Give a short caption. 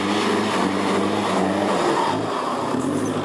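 Off-road 4x4's engine revving up and down.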